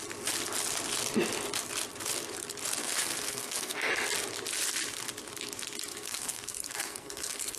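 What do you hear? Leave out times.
Small plastic bags of diamond-painting drills crinkling and rustling as they are handled and sorted, a continuous crackly rustle.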